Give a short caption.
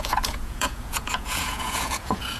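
A pencil tracing around a clutch pressure plate laid on a laminated spruce board: a run of small clicks and taps as the pencil point and the plate knock and scrape against each other.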